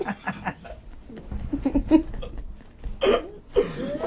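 A woman trying to talk with her mouth stuffed full of marshmallows: short, choked, hiccup-like mumbles and stifled giggles instead of clear words.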